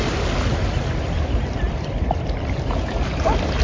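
Steady wash of sea water along the shore, with a low wind rumble on the microphone.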